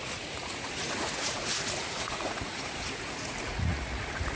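Shallow rocky stream flowing, a steady rush of water, with a low rumble coming in near the end.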